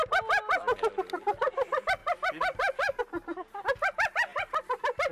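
Spotted hyenas giggling: fast runs of short high-pitched notes that each rise and fall, about eight a second, broken by brief pauses.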